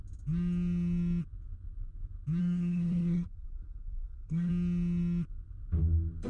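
A mobile phone ringing: three buzzing one-second tones, about two seconds apart, over a low steady hum. Other sound comes in near the end.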